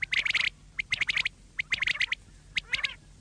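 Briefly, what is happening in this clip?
Rapid, harsh, repeated calls of a game bird of the quail and francolin family, coming in dense bursts with short gaps. A low steady hum runs underneath.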